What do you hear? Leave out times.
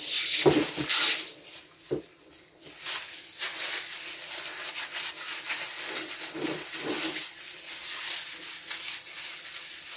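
Plastic-gloved hands handling glass jam jars: faint rustling with a few light knocks of jars being set down and picked up.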